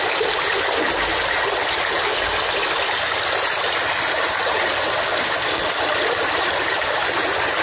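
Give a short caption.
A river flowing fast: a steady, unbroken rush of water.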